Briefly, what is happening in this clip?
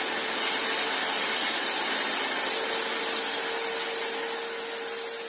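Stand-mounted electric diamond core drill running steadily as it cuts into a concrete floor: a steady motor whine over a grinding hiss.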